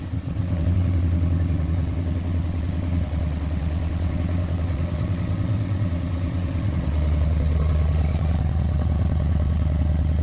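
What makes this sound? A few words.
motorcycle engine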